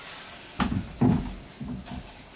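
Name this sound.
wooden ladder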